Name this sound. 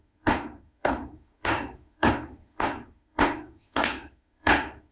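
hammer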